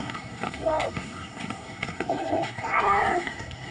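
A small child's voice: three short, high-pitched calls or babbles, the last one falling in pitch, with faint footsteps on a dirt path in between.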